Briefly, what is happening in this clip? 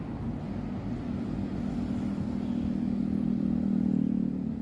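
Road traffic.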